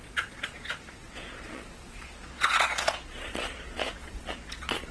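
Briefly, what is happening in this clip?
Crisp jalapeno flesh crackling and snapping in short clicks as fingers tear it open to pick out the seeds.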